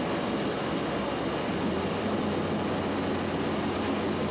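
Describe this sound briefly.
Inside a 2002 Blue Bird CS transit bus cruising at highway speed: the Cummins ISC inline-six diesel runs at a steady drone over continuous road and tyre noise.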